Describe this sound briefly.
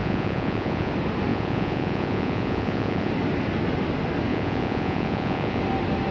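City ambience: a steady hum of distant traffic rising from the streets below, with a few faint brief tones.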